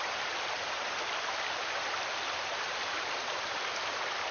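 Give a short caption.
Heavy rain pouring down as a steady, loud hiss.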